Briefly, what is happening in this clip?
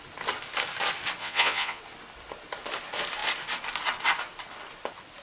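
A serrated knife sawing through a crusty baguette on a wooden board, the crust crackling with each stroke.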